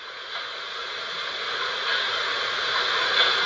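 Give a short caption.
ESU LokSound 5 XL sound decoder in an LGB model of HSB 2-10-2T 99 7237-3 playing a standing steam locomotive's recorded steam hiss through the model's speaker.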